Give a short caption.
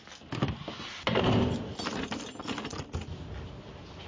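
A bunch of keys jangling and clinking in several short bursts.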